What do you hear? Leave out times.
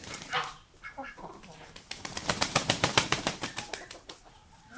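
Muscovy duck flapping its wings.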